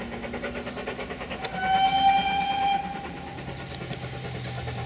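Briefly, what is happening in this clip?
Steam locomotive hauling its train away, its exhaust beats and running noise steady and slowly fading with distance.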